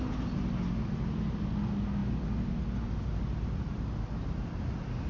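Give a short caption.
Steady low rumble of road traffic.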